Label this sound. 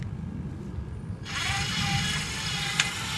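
electric motor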